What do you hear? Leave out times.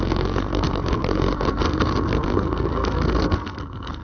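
Off-road vehicle engine driving along a forest trail.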